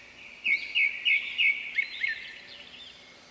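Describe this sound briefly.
Birds chirping in the background: many short, high chirps in quick runs, louder in two clusters, over a faint steady hum.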